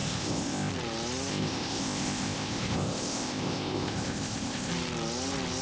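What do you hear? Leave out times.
Stihl brushcutter cutting grass.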